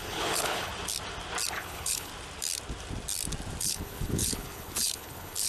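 Small hand ratchet with a T15 Torx bit clicking steadily, about two clicks a second, as it works loose a tight, rust-seized screw holding the fuel-line clip on the fuel rail.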